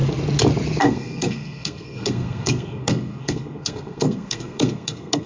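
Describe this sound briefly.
Wooden pestle pounding green chillies in a stone mortar (dauri).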